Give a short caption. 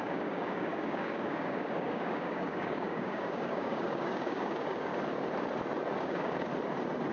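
Military helicopter engine and rotor noise. It starts as a bright, steady engine sound with several held tones.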